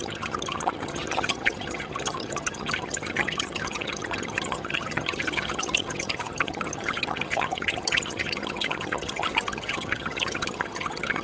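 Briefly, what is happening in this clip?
Water steadily trickling and splashing in a garden birdbath fountain, with a chickadee splashing as it bathes, flicking water with its wings.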